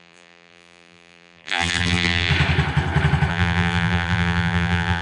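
Honda Super Cub C125's 125 cc air-cooled single-cylinder four-stroke engine starting on the electric starter about one and a half seconds in. It catches at once and settles into a steady idle with an even pulsing exhaust, run to circulate fresh oil just after an oil change.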